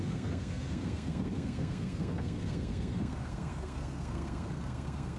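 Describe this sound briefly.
Farm machinery running loudly: a steady engine drone under a dense rushing noise that sets in abruptly.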